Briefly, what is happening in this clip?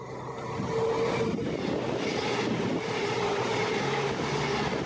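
Class 221 Super Voyager diesel-electric train passing close at speed: the steady hum of its diesel engines under the rush of wheels on rail.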